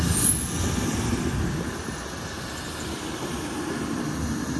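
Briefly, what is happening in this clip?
Avanti West Coast Class 221 Super Voyager diesel-electric multiple unit passing.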